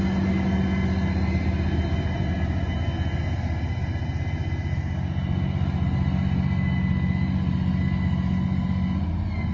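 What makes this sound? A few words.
tractor engine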